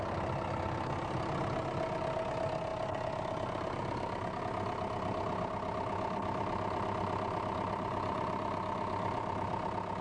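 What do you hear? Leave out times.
Liebherr 538 wheel loader's diesel engine idling steadily, heard close up at the open engine bay.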